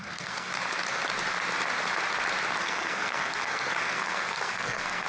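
Large audience applauding, dense steady clapping that swells up in the first second and starts to thin out near the end.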